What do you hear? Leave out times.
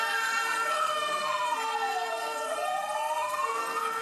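Several fire engine sirens sounding together.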